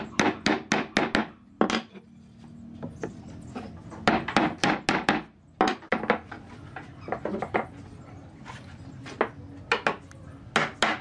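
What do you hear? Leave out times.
Hammer knocking wooden joints of a pine table frame together.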